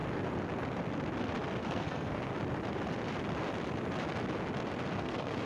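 Steady, loud wind buffeting the microphone, mixed with the surf of a rough sea breaking on a sandy beach.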